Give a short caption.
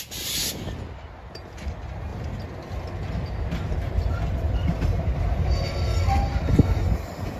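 Freight train rolling on steel rails.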